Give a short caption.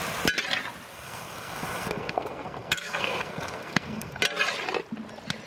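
A long metal spatula scrapes and clinks against a large metal kadai as cauliflower, broccoli and potato pieces are stirred and fried in spice paste.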